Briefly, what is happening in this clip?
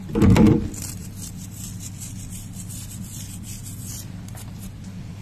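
Raw beef cubes being seasoned with salt and pepper by hand.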